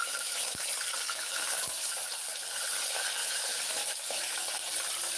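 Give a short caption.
Raw mutton pieces sizzling steadily in hot oil in a pressure cooker as they are added.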